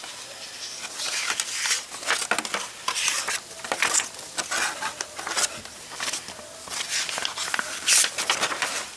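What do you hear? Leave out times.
Model kit packaging being handled: plastic bags crinkling and paper rustling as the instruction pages are flipped, with scattered sharp clicks and taps at irregular moments.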